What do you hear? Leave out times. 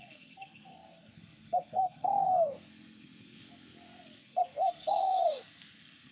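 A dove cooing over and over.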